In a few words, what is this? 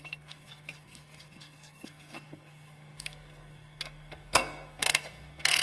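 ratchet wrench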